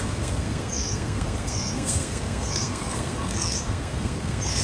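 A small bird gives a faint, high, short chirp over and over, about once a second, against a quiet background.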